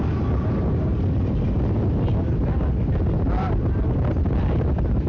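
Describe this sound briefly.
Strong wind buffeting the microphone: a loud, steady rumble that drowns out nearly everything else.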